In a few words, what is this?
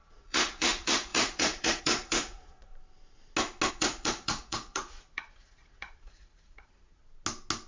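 hammer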